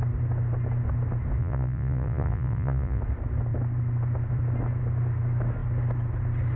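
Small speedboat running at speed, its engine a steady low drone, with the hull slapping the chop and spray hissing in many short sharp splashes.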